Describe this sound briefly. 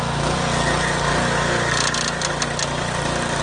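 Crary BearCat walk-behind stump grinder's small gas engine running steadily while the cutter wheel grinds into a stump. Several stretches of rapid clattering come in as the teeth bite into the wood.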